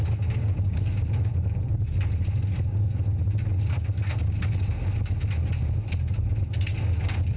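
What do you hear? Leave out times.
Rally car engine running hard, loud and steady, heard from inside the cabin, with gravel crackling and pinging against the car as it speeds along a loose dirt stage.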